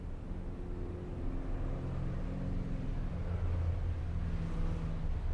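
Urban road traffic: a low vehicle engine rumble whose pitch shifts and which grows a little louder in the second half, as a car passes on the street.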